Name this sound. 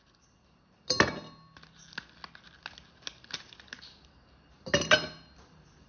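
pouring liquid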